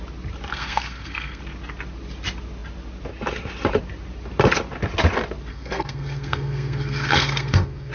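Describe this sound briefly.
Kitchen tap water running into a sink, on and off, while baby salad greens and raw chicken thighs are rinsed. Crinkling plastic packaging and light clatter of handling run through it.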